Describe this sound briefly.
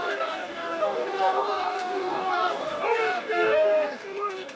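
A dense crowd of men talking and shouting over one another at close range, many voices overlapping.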